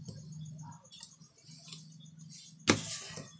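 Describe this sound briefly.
Playing cards being handled and put down on a tiled floor: soft rustles and small ticks.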